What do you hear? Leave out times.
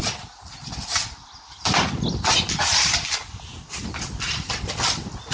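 Feet in sneakers stepping, stamping and scuffing on a concrete patio during a kung fu footwork drill: an irregular run of sharp slaps.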